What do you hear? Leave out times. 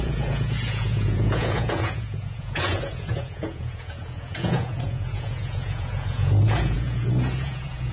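Six-wheel dump truck's diesel engine running as it reverses and tips its bed.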